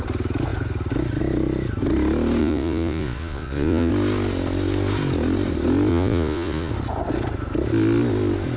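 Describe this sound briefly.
Husqvarna FX 450 four-stroke single-cylinder dirt bike engine pulling along a rough singletrack, its pitch rising and falling over and over as the throttle is opened and rolled off. Frequent knocks and rattles from the bike going over the bumpy trail.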